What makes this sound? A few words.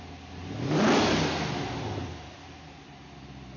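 car engine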